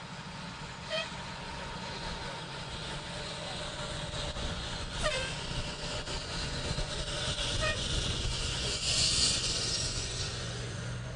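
Fire engine's diesel engine running as the truck drives slowly past, a low rumble growing louder to a peak about nine seconds in, with a burst of hiss there. The sound cuts off suddenly about a second before the end.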